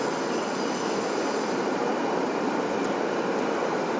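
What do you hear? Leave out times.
Freight train of bogie hopper wagons rolling past close by: a steady rumble and hiss of steel wheels on rail, with a few sharp high clicks.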